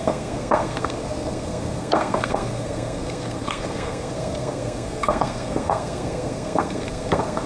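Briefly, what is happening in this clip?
Rubber spatula folding whipped topping into a thick pudding and fruit mixture in a glass mixing bowl: irregular soft knocks and clinks of the spatula against the glass, several times.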